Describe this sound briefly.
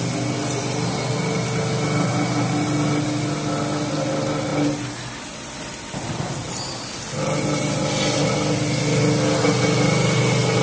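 Knife grinding machine running: the electric motor and grinding wheel on the travelling head hum steadily as they grind along a long straight blade.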